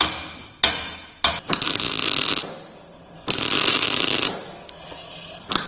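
Hammer tapping a steel angle bar back into position: four sharp ringing strikes about two-thirds of a second apart. Then three crackling bursts of MIG welding, each about a second long, as the angle is tack-welded to the steel floor.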